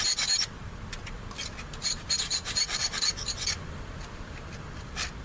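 Scraping on a plate, a continuous rasping scratch made of many short strokes. Two spells of high-pitched squeaky scrapes come through, one at the start and one from about one and a half to three and a half seconds in. The sound cuts off suddenly at the end.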